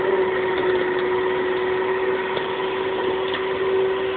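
Electric hand mixer running steadily: a constant, even motor hum as its beaters work a butter mixture in a metal bowl.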